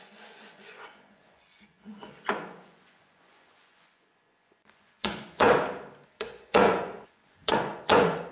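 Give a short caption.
Wooden knocks and snaps as a screwdriver breaks the waste out between saw kerfs in a pine board.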